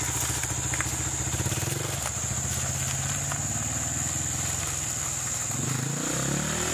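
Small dirt bike engine running at low revs as it rides off, a little louder about one and a half seconds in, then rising in pitch as it revs up near the end.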